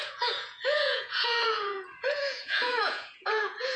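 A woman giggling with her mouth full while chewing a bite of sandwich: a string of short, high-pitched squeaky sounds, about two a second.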